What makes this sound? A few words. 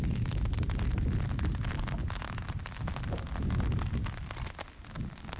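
rain and wind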